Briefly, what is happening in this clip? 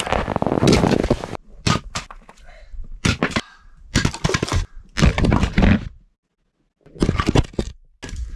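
Axe splitting firewood rounds: sharp cracks and thunks in short separate bursts.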